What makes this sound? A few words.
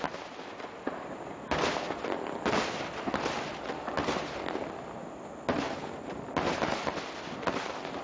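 fireworks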